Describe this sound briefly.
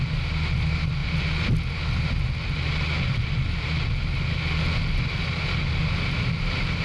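Racing powerboat's engine running hard at speed, heard on board together with the rush of wind and water.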